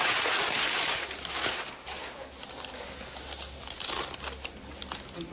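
Paper rustling and crinkling as sheets are handled and a flip-chart page is turned, loudest between about half a second and a second in, then quieter handling noises with a few small clicks.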